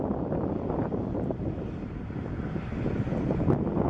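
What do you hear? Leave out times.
Wind buffeting the microphone, a continuous uneven rumble, with heavy trucks running on the highway under it.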